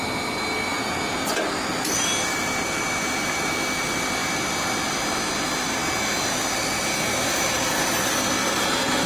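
Hanwha ML12 CNC Swiss-type lathe running in continuous cycle, its spindle turning at 5,000 RPM: a steady whir with faint high whines. Two sharp clicks come about one and a half seconds in, and the sound grows slightly louder near the end.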